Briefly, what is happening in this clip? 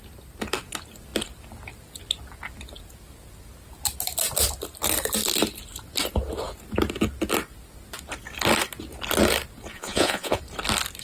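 Close-miked crunching of tanghulu, fruit in a hard, glassy candy shell.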